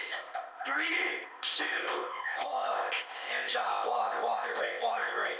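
High-pitched voices talking throughout, with a sharp slap about one and a half seconds in.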